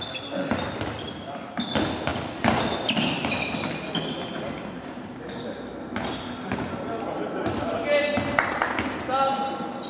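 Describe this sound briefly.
Handballs bouncing and being thrown and caught on a sports-hall floor, many irregular thuds throughout, mixed with indistinct voices of players calling out.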